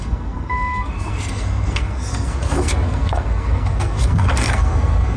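Steady low background rumble, with a short beep about a second in and a few light taps later on.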